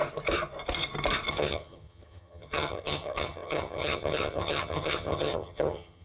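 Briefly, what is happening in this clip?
Whole peppercorns cracked under the flat bottom of a stainless steel pot rocked and pressed on a wooden cutting board.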